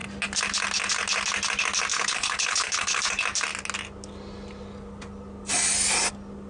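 Aerosol can of matte varnish shaken hard, the mixing ball rattling rapidly for about three and a half seconds. Then two short sprays, each under a second, hiss out a coat of varnish.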